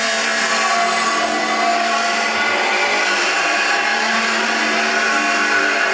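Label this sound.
grinder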